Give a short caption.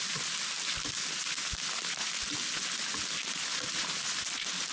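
Rain falling steadily with a hiss.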